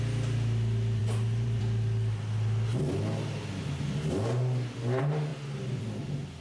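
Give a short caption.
Nissan 350Z's 3.5-litre V6 engine running at a steady pitch.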